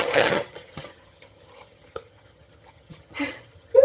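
Plastic parts bag crinkling as a new rubber steering rack boot is pulled out of it, then a few faint light knocks of the rubber boots being handled. A brief rising vocal sound comes near the end.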